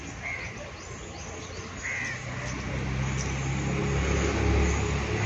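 A crow cawing, two short calls in the first half, over faint outdoor background noise. A low rumble builds from about halfway through.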